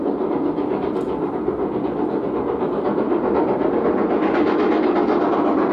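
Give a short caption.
Steam locomotive Jb 1236 and its train pass close by at speed, growing louder.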